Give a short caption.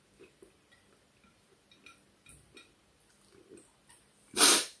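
A person eating with her fingers, with faint chewing and small mouth clicks throughout.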